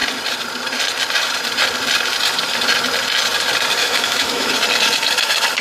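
Tealights in metal cups being handled and set down into a metal tealight-warmer bowl, with one sharp clink near the end, over a steady faint scratchy background.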